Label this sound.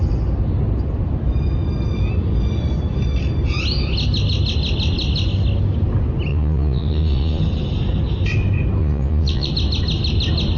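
bird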